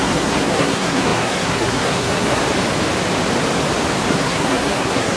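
Steady wind, a constant even rushing noise.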